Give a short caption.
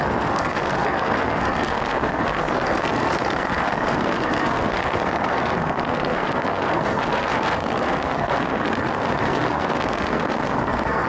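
Trek 4900 mountain bike rolling along a gravel road, heard from a camera on the bike.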